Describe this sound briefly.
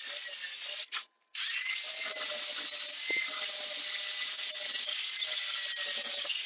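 Angle grinder running at speed with an abrasive polishing pad against steel: a steady high whine over a hiss of the pad on the metal.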